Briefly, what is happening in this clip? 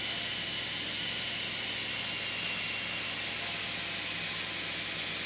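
Water pump running steadily while it fills a Heisler steam locomotive's water tank through a hose. A faint high whine over it slowly drops in pitch.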